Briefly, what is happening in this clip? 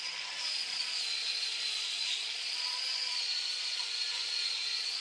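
Handheld electric angle grinder running against a welded metal frame.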